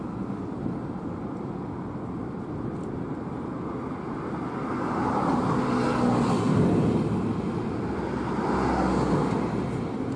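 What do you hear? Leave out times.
Road traffic passing: a continuous hum of motor vehicles that swells and fades several times as vehicles go by.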